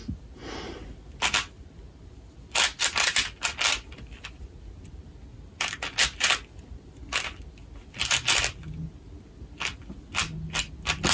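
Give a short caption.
Twisty puzzle being turned and handled by hand: scattered sharp plastic clacks and clicks, coming in short irregular clusters with gaps between them.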